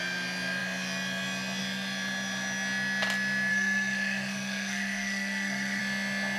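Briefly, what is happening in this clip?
A mini lathe running steadily at speed, its motor and drive giving a constant hum with a high whine over it, as it spins a brass rod ready for drilling from the tailstock.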